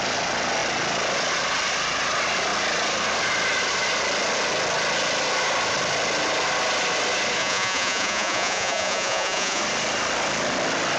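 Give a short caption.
Eurocopter EC135 medical helicopter approaching and landing: steady, loud noise from its rotors and twin turbine engines, with a faint whine in it.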